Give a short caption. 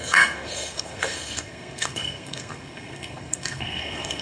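Close-up eating sounds: chewing, with a metal fork clinking and scraping on a glass plate while twirling noodles.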